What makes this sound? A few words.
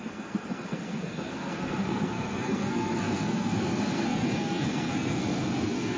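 tram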